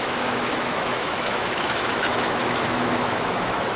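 Steady low hiss of outdoor background ambience, with a few faint ticks.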